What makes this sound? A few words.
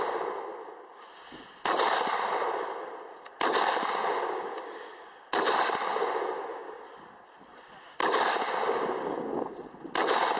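gunshot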